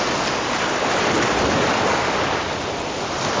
Soundscapes > Urban
WATRSurf-Gulf of Mexico small waves breaking on beach, seagulls, Perdido Pass, morning QCF Gulf Shores Alabama Zoom H1n
Early morning surf at Perdido Pass, Alabama. Summer. waves, wind, nearby traffic, birds